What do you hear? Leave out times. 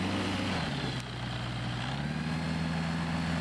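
Gyrocopter's pusher engine and propeller running at a low, steady speed while taxiing.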